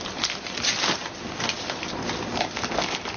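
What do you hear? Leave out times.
Irregular rustling and crackling, made of many short crinkles and clicks with no steady rhythm.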